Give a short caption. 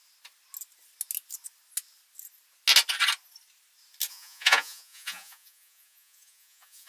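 Small metal parts being handled: scattered sharp clinks.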